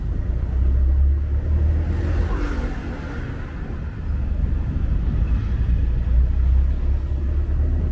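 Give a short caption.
Steady low rumble of engine and road noise heard while riding in a songthaew, a pickup-truck taxi, with passing traffic around it.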